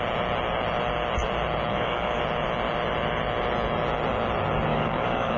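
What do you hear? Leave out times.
Power-line radio interference heard through a Kenwood TS-480 transceiver in AM mode on the 6-metre band (50.125 MHz).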